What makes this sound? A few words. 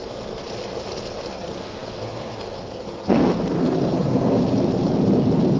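thunder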